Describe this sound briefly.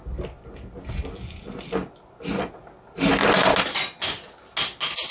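Aluminium Z-axis assembly being slid onto linear rail carriage blocks by hand. First a few light clicks.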